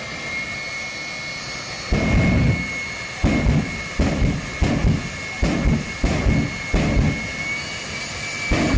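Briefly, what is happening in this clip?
Jet engine of the Bone Shaker jet truck running with a steady high whine.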